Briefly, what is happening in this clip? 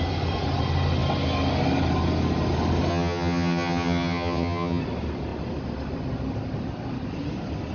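Downtown street traffic.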